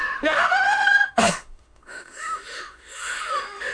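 A person's wordless cries: a loud drawn-out yell with its pitch sliding, a short sharp burst about one and a half seconds in, then quieter wavering, whimpering cries.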